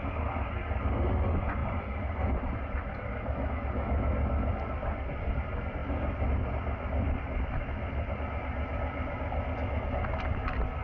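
Fishing trawler's engine running with a steady low rumble.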